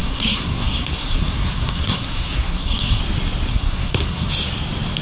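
Soccer ball being dribbled on grass: a few light touches, then a sharper, louder strike on the ball about three and a half seconds in, over a steady low rumble.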